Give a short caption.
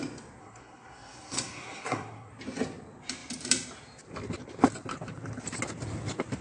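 Hyundai i20 ECM's metal case being reassembled by hand: scattered clicks and knocks as the cover is fitted.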